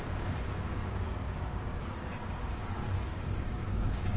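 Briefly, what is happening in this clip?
In-cabin sound of a BMW 325i's straight-six engine pulling hard up to about 5000 rpm, with tyre and road noise.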